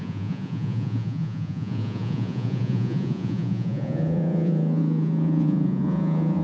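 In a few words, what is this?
engine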